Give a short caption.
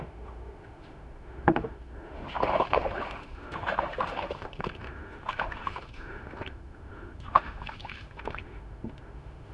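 Water sloshing and splashing in irregular bursts.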